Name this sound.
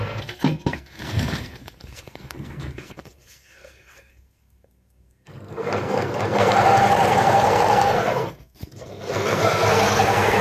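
sewing machine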